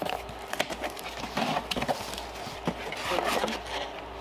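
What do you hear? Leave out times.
Packing tape on a cardboard box being slit with a small blade and the box flaps pulled open: irregular scraping, tearing and crinkling of tape and cardboard, with scattered clicks and knocks.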